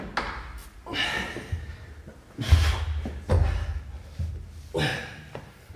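A man breathing hard in gasps while two heavy thuds come about two and a half and three and a half seconds in, as his body hits the floor.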